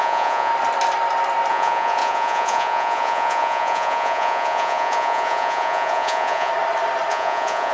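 MTH O-gauge model diesel locomotive and its flatcars running past on three-rail track: a steady motor and gear whine over the rumble of wheels, with occasional faint clicks.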